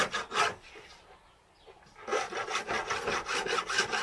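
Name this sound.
filing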